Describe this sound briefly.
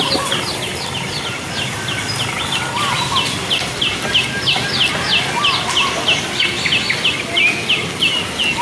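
Birds calling.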